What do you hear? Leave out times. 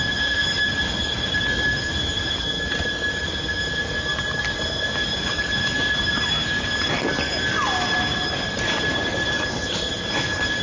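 Steady, high-pitched drone of forest insects at two fixed pitches.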